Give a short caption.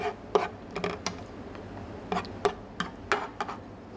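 A metal ladle clinking and knocking against a nonstick frying pan while it is worked through braised spare ribs in sauce: a dozen or so sharp, irregular clicks.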